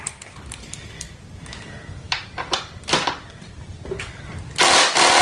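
Hand tools clicking and tapping against metal at a dirt bike's footpeg mount, a few separate knocks. About five seconds in, a loud harsh scraping rush comes twice in quick succession, under a second in all.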